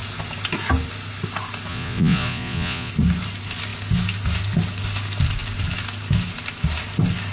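Sliced onions sizzling in hot olive oil in a non-stick wok, with irregular clicks and scrapes of a wooden spatula stirring them and pushing the last slices off a plastic cutting board.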